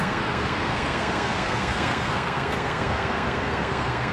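Steady, even rushing background noise, like road traffic, with no distinct knocks or voices.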